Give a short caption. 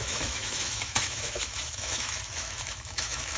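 Plastic packaging crinkling and rustling as hands rummage through a parcel of small items. The crackling is irregular, with a few sharper crackles.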